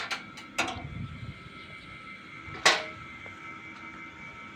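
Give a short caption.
Several sharp knocks and clacks over a steady faint hum.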